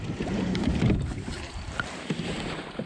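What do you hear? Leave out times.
Kayak on open water with wind and water noise, and small clicks and knocks as fishing gear is handled on the deck.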